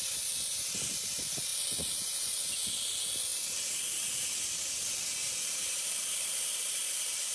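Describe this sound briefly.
Steady high hiss of compressed breathing gas flowing from a breathing-apparatus hose and small mask held to a collapsed cat's nose to revive it. A few faint low knocks come and go.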